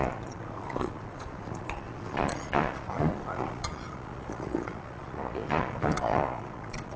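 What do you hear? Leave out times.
A person slurping hot stew broth from a spoon and bowl in several short sips, with chewing and light clicks of a metal spoon and chopsticks against a ceramic bowl. A steady low hum runs underneath.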